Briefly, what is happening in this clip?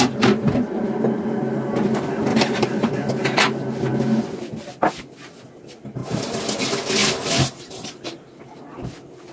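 Hand-washing dishes at a kitchen sink: the tap runs in spells, and a frying pan and the metal plates of a sandwich toaster clink and knock against the sink as they are scrubbed.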